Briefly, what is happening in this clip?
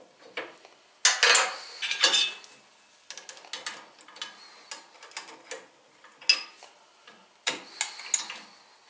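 Irregular light metallic clicks and clinks of a wrench working a hex nut and washer, clamping a V-block down on a steel drill press table.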